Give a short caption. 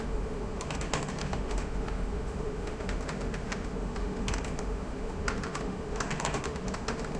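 Typing on a computer keyboard, faint irregular runs of keystroke clicks, over a steady faint hum.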